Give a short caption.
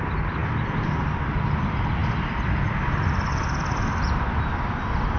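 River current rushing steadily.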